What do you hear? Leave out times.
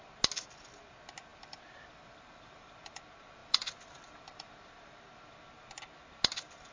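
Clicks from working a computer's mouse and keys.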